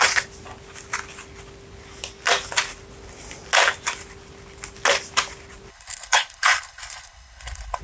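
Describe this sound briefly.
A deck of tarot cards being handled.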